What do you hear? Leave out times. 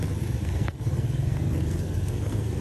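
Motorbike engine running steadily with a low, fast pulse, a few light clicks over it.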